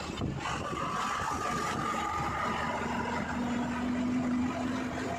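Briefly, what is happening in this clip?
Truck running as it drives over a rough, broken road, with knocks and rattles throughout.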